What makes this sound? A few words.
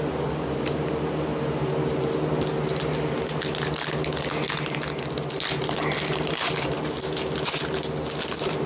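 card wrapper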